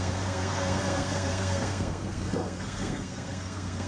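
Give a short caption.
Hyundai Robex 290LC-3 long-reach excavator running.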